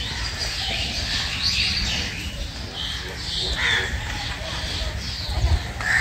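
Several birds calling and chirping at once, short overlapping calls throughout, a few louder ones about four and six seconds in, over a low rumble.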